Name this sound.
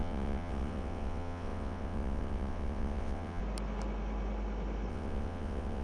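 skid steer engine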